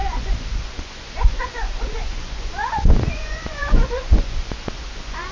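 A string of short meow-like cries, each rising and falling in pitch, with a few soft thumps at about one, two and a half, three and a half and four seconds in.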